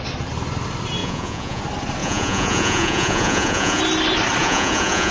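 Engines running in stop-and-go traffic, heard close beside a truck. About one and a half seconds in, a steady high hiss comes up and the whole noise grows louder, staying up to near the end.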